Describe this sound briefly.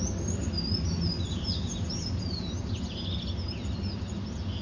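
Dawn chorus of many small birds.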